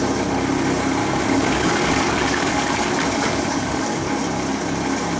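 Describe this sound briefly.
Remet RS80 branch logger's petrol engine running steadily.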